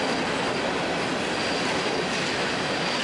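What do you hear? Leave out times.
Loaded coal hopper cars of a BNSF freight train rolling past close by: a steady, loud rumble and clatter of steel wheels on the rails.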